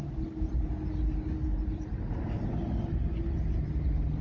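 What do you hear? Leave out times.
A vehicle engine running with a steady low hum over a rough low rumble.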